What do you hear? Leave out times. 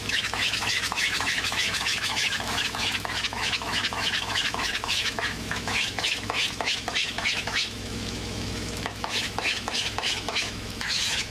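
A spoon stirring a thick mayonnaise-based burger sauce in a bowl.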